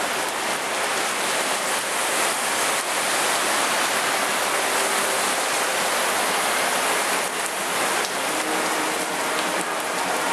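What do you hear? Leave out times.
Heavy rain falling steadily onto a flooded street.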